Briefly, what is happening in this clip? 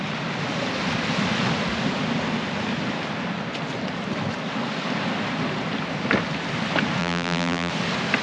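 Small waves breaking and washing over a shingle beach, with wind buffeting the microphone.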